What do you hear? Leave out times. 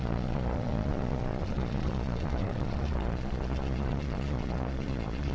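Sport motorcycle engines running on the road over wind rushing on the microphone.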